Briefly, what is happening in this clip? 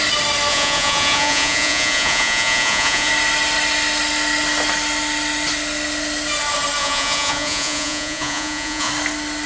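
US Concepts CRD-300 automatic handrail drilling machine: a few clicks.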